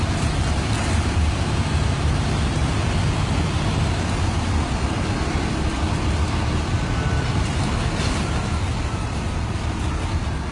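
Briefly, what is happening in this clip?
2005 Thomas FS-65 school bus's diesel engine running under way, heard from inside at the front of the bus, easing off as the bus slows to a stop.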